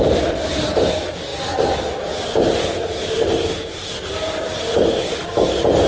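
A cloth duster wiping chalk off a blackboard in a series of separate rubbing strokes.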